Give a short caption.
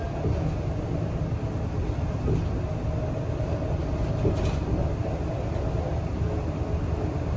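Scania L94UB city bus heard from inside its saloon while driving.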